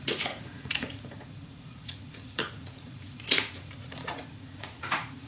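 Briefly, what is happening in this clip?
Scrapbook paper and card being handled on a tabletop: a string of short, sharp rustles, taps and clicks.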